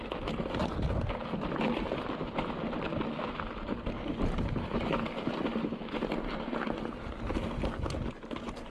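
Hardtail mountain bike rolling over loose rock and dry dirt on rough singletrack: a constant crackle and clatter of tyres on gravel and of the bike rattling over the rocks.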